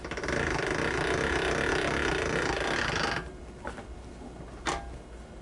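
Hand-cranked pasta machine's steel rollers and gears turning with a rapid clicking as a sheet of dough is fed through, for about three seconds. A single sharp knock follows about a second and a half later.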